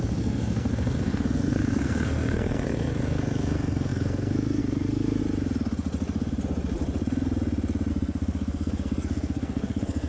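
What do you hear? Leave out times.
An ATV engine running as the quad is ridden. The sound is loud and continuous, and the pitch rises and falls with the throttle.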